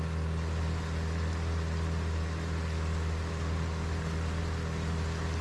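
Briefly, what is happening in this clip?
Small boat's outboard motor running steadily at trolling speed, heard from on board as a constant low drone.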